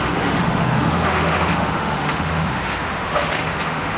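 Low rumble of road traffic passing outside, fading away about two-thirds of the way through, with faint rustling and ticks of a baby wipe being worked inside a plastic ostomy pouch.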